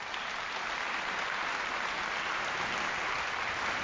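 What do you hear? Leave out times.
Concert hall audience applauding.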